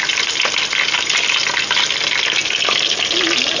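A steak deep-frying in a pot of hot rendered beef fat: a faint, steady crackling sizzle made of many small pops.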